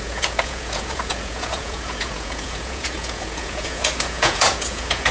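A 3.5-inch hard drive in a plastic drive caddy being handled and set into a computer's metal drive cage: a few faint scattered clicks, then a quick run of sharper plastic-on-metal clicks and knocks over the last second and a half.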